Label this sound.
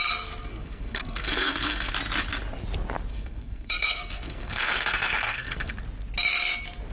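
bowl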